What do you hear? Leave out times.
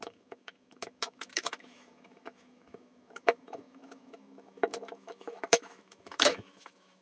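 Small wooden model parts being handled and fitted together by hand on a workbench: irregular light wooden taps, clicks and rustles, with a few busier stretches of handling.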